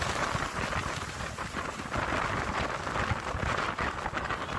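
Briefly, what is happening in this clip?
Wind buffeting the microphone on a small open speedboat running fast across choppy water, with water rushing and splashing along the hull in a dense, steady hiss.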